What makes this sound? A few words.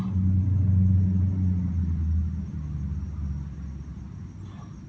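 vehicle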